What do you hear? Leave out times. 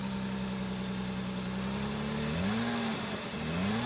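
A 2002 Ford Taurus's 3.0-litre Duratec 24-valve DOHC V6 idling steadily.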